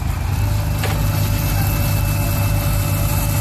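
Heavy diesel engines of a backhoe loader and a hydraulic crane running steadily as they lift an overturned truck, with a faint steady whine coming in about half a second in and a single sharp click shortly after.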